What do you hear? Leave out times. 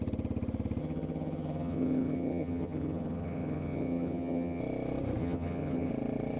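A 2005 DS650X quad's single-cylinder four-stroke engine running under way, loud and continuous.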